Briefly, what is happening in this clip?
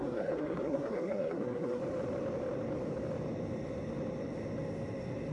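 Singapore MRT Downtown Line train running through an underground tunnel, heard from inside the carriage: a loud, steady rumble of wheel and rail noise with a strong hum.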